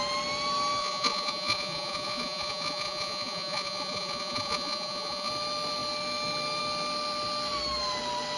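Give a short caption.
Shop vacuum running steadily while the 3D-printed air turbine it drives spins with a high whine.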